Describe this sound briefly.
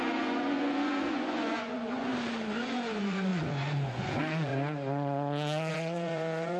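Rally cars passing one after another on a tarmac special stage. Each engine is driven hard, its pitch rising and falling through gear changes, with stretches of tyre noise between the runs.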